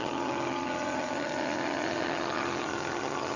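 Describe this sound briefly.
UM328 brushcutter engine running steadily with only slight changes in speed, spinning a 2.4 mm nylon trimmer line that cuts grass down to the soil.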